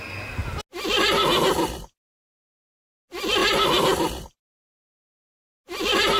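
Horse neighing three times, starting about half a second in. Each whinny lasts about a second, with dead silence between them, and the three look identical, like one neigh repeated.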